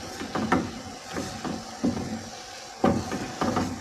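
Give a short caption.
Wooden spatula stirring a milk and caramelised-sugar mixture in an aluminium saucepan, knocking and scraping against the pot in irregular strokes.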